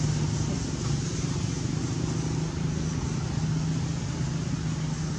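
Steady low mechanical hum, like an engine running, with an even outdoor hiss over it.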